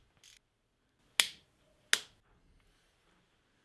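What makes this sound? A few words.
torque wrench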